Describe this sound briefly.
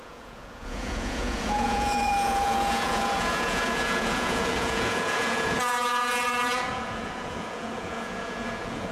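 ChME3 diesel shunting locomotive running light.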